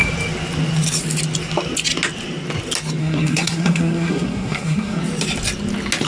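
Metal spoon clinking and scraping against a ceramic bowl while scooping saucy chicken feet, a scattered series of sharp clinks over a steady low hum.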